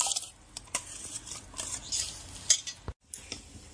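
A steel ladle scrapes and clinks against a steel bowl and pot as soaked rice is tipped into milk and stirred in, with scattered sharp metal clicks.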